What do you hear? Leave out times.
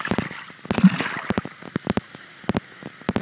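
Muffled underwater sound picked up by a submerged iPhone's microphone.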